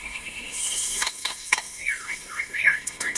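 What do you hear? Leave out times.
White-rumped shama (Bornean murai batu) singing: loud whistled phrases.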